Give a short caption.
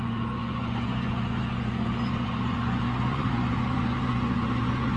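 JCB 3DX backhoe loader's diesel engine running under load as the front bucket pushes and scoops soil.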